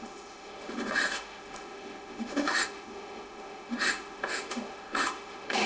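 Kitchen knife cutting raw chicken breast on a bamboo cutting board: about six soft, separate cuts, each ending with the blade tapping the wood. The sharpest knock comes about three-quarters of the way in.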